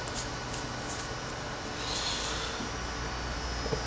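Steady background hiss with a low electrical hum: room tone through a webcam microphone, with no distinct sound event.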